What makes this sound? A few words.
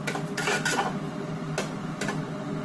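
cooking pot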